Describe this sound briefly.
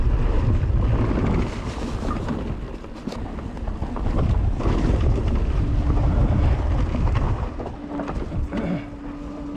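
Wind buffeting the handlebar camera's microphone and an electric mountain bike's tyres rolling over leaf-covered forest dirt on a descent, with knocks and rattles from the bike over bumps.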